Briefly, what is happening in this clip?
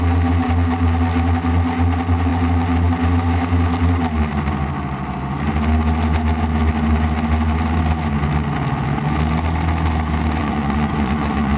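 DJI F450 quadcopter's motors and propellers humming steadily as it flies, the pitch shifting with throttle.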